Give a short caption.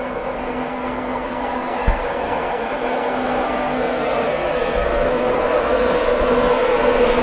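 Class 91 electric locomotive and its InterCity 225 coaches approaching on the East Coast Main Line, the running noise with a steady electric hum growing steadily louder as the train nears.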